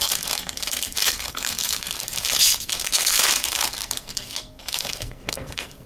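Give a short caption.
A trading-card box and its foil-wrapped pack being torn open and crinkled by hand.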